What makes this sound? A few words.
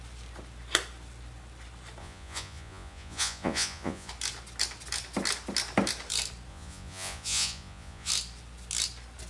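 ratchet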